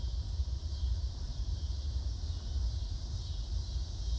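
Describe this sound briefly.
Outdoor ambience: a steady high-pitched insect chorus, with wind rumbling on the microphone.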